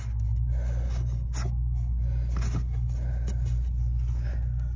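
Handling noise from fingers brushing and rubbing against the recording phone as it is repositioned: a few short scrapes at irregular moments over a steady low room hum.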